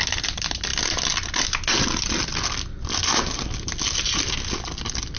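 Foil trading-card pack wrapper being torn open and crinkled by hand, with louder rips about two seconds and three and a half seconds in. The pack is opening unevenly, which the opener calls "really, really wonky."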